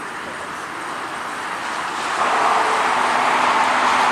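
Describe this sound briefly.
Jet airliner engines running with a steady rushing noise and faint steady hums.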